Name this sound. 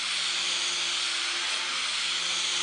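power tool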